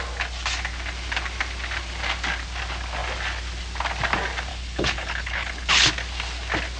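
Small handling noises, scattered rustles, light clicks and taps, over a steady low hum, with a brief louder rustle about five and a half seconds in.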